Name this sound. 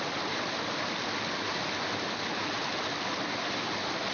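stream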